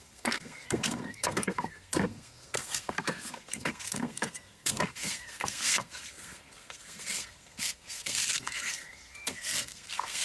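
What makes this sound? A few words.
cleaver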